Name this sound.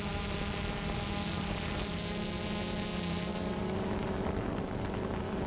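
drone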